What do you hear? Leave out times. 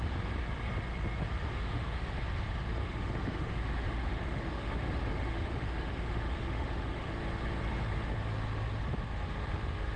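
BMW F 800 GS parallel-twin engine running at a steady road speed, mixed with wind rushing over the bike-mounted microphone.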